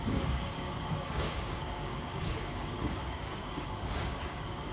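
Airport people-mover train car running, heard from inside the cabin: a steady low rumble with a few light knocks.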